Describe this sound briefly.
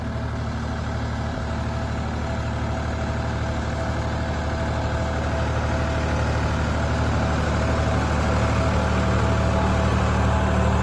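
Ford 3610 tractor's three-cylinder diesel engine running steadily as it pulls a seed planter through the field.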